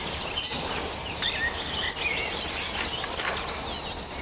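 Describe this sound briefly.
Outdoor ambience of many small birds chirping and singing throughout, with a few brief knocks from handling.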